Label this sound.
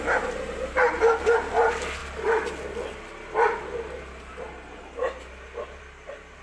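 dog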